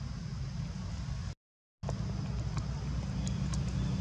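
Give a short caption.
Steady outdoor background noise: a low rumble with a thin, steady high-pitched hum over it and a few faint clicks.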